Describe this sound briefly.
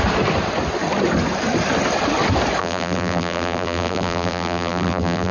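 Fast river water rushing and splashing around a raft, with wind rumbling on the microphone.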